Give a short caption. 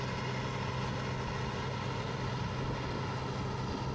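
Combine harvester running steadily at work: a continuous engine drone mixed with the whir and rattle of its threshing and cutting machinery.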